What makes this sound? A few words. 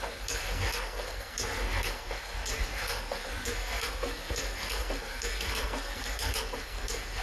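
clicking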